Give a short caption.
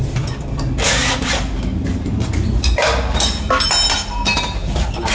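Tool noise during an engine teardown.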